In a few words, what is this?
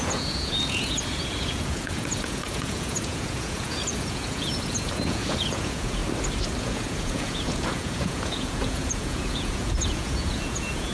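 ambience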